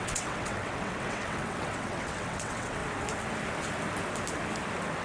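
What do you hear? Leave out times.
Steady hiss of outdoor background noise, with a few faint sharp clicks or rustles scattered through it.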